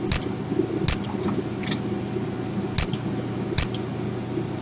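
Four sharp computer mouse clicks, unevenly spaced, over a faint low hum: points of a polyline being placed one by one.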